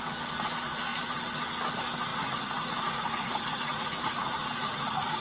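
KitchenAid food processor running steadily with its shredding disc, shredding baby carrots fed through the feed tube.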